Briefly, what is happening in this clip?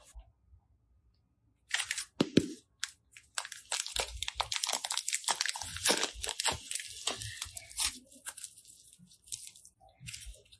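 Hands squeezing and folding slime.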